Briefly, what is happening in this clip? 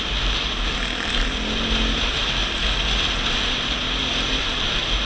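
A KTM 500 EXC dirt bike's single-cylinder four-stroke engine running under way on a gravel track.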